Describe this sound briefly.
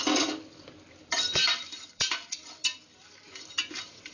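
Steel spoon stirring whole spices frying in oil in a pressure cooker.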